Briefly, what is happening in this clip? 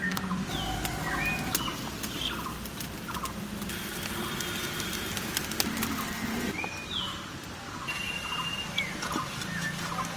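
Dry twigs and leaves handled and snapping as a wood fire is kindled in a clay mud stove, with two sharp snaps early and light crackling.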